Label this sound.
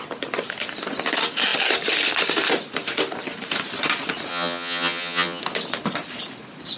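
paper envelope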